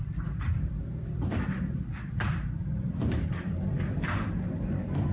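Aluminium underarm crutch tips and a high-heeled shoe knocking on a tiled floor in a walking rhythm, about seven knocks less than a second apart, over a steady low hum.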